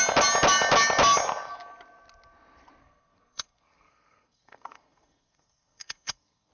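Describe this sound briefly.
9mm pistol shots fired in quick strings at steel targets, each hit ringing the steel plates with a clang that lingers between shots.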